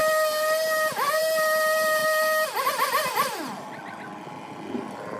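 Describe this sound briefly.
Husqvarna two-stroke chainsaw ripping a log lengthwise: several stretches of steady high-revving cutting, each dipping briefly in pitch, separated by drops to a quieter idle.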